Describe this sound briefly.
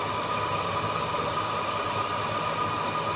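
Round-rod sanding machine running steadily with a whine as a wooden chair-leg rod is fed through its sanding head.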